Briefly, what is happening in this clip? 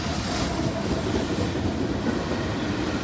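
A diesel freight locomotive's air horn sounds over the heavy rumble of its engines as the train approaches.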